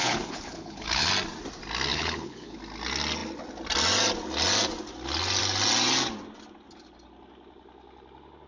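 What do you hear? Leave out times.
Off-road 4x4 engines revving hard in repeated bursts, the pitch rising and falling, as they claw up a dirt and mud hill.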